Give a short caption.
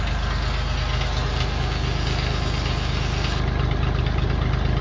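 1977 Fiat 480 tractor's three-cylinder diesel engine idling steadily, still cold just after starting from two years of standing.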